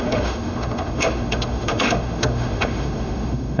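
Light metallic clicks and clinks, a handful spread irregularly over a couple of seconds, as a 5/16 hex bolt, washer and serrated flange nut are fitted by hand into a steel rock slider's mounting bracket.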